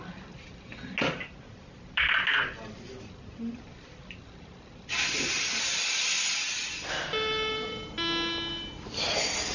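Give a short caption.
An aerosol hairspray can sprays.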